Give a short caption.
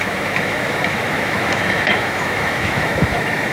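Steady outdoor background noise on an old camcorder recording.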